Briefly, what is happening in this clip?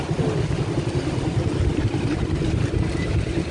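Wind buffeting a handheld phone's microphone: a low, uneven rumble that runs on with no break.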